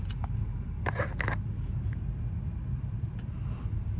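Steady low rumble of a car heard from inside the cabin, with a brief burst of noise about a second in.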